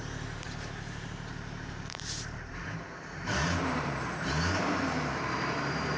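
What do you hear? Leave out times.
Toyota 1HZ 4.2-litre inline-six diesel in a 2001 LandCruiser 100 Series idling steadily. Later, heard from inside the cab, it is revved several times, the pitch rising and falling with each blip.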